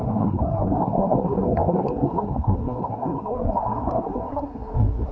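A diver's exhaled breath bubbling and gurgling underwater, starting suddenly and stopping about five and a half seconds later.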